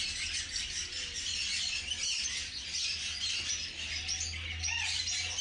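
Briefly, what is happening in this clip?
Black-capped lories squawking and chattering without pause in shrill, rapid calls, ending in a fast run of evenly repeated screeches.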